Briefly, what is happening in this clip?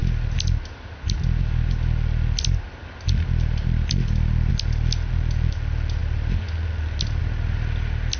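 Wings of Anna's hummingbirds hovering close to the microphone: a low, steady hum that breaks off briefly several times, with short sharp high ticks scattered through.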